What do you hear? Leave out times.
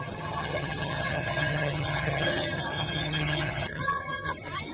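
Many voices talking at once in a crowded street.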